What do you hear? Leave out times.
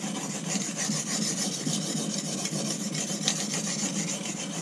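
Steel cleaver blade scraping back and forth under heavy pressure on an oiled soft Arkansas sharpening stone: a steady rasp as the stone's surface is deliberately worn and glazed with steel swarf.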